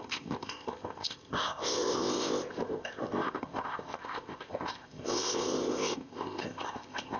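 A person loudly slurping soupy snail noodles (luosifen) from a bowl: two long slurps, about one and a half seconds in and again about five seconds in, with wet chewing and mouth clicks between them.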